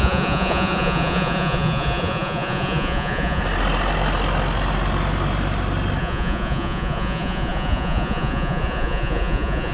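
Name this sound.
truck engine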